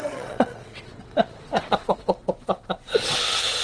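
A man laughing to himself in short, quick breathy pulses, followed about three seconds in by a steady hiss.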